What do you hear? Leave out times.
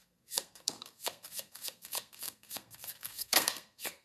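Tarot deck being shuffled by hand.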